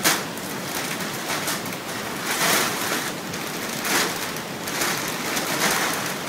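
Shiny wrapping paper crinkling and rustling as it is pulled and bunched by hand, in faint, irregular bursts of rustle.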